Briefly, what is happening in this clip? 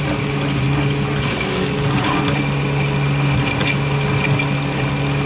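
Prusa i3 MK3 3D printer printing: a steady low hum under short pitched stepper-motor whines as the print head moves.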